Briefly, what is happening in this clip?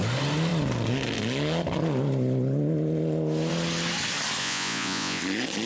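Rally car engines at full throttle on a gravel stage, one car after another, revving up and dropping back again and again through quick gear changes, with gravel hissing and spraying under the tyres.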